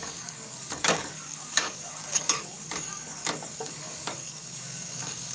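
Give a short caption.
A stuffed coconut paratha sizzling steadily as it shallow-fries in oil in a frying pan, with irregular scrapes and taps of a spatula against the pan as the paratha is pressed, lifted and turned.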